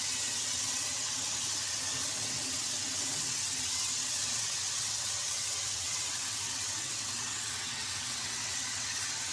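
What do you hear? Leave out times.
Compressed-air paint spray gun hissing steadily as it sprays paint onto a door, with a low steady hum underneath.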